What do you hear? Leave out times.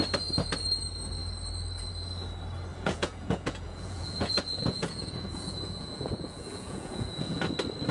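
Bilevel commuter rail coaches rolling past, wheels clacking over rail joints and flanges squealing in high thin tones, the sound slowly fading as the train moves away.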